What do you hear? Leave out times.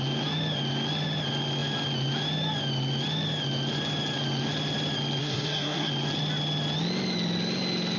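Pulling tractor engine idling with a high wavering whine.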